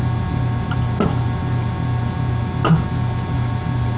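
Steady low electrical hum with a faint regular pulse, with a few soft clicks spread through it.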